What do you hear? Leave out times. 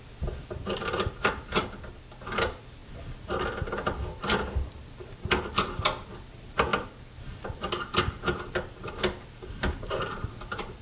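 Tongue-and-groove pliers tightening the mounting nut of a new pop-up drain body under a bathroom sink.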